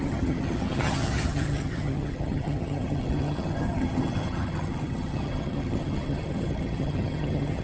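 Norfolk Southern freight train's tank cars and covered hoppers rolling past: a steady low rumble of wheels on rail, with a brief clatter about a second in.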